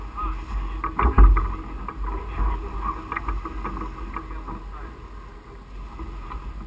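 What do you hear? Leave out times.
Wind gusting over the microphone of a camera mounted on top of a powered parachute's mast, coming in low gusts.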